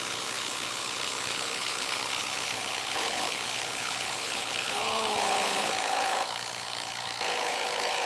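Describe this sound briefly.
Two 12-volt cordless impact drivers, a DeWalt and a Milwaukee M12, hammering at full speed side by side as they drive fasteners.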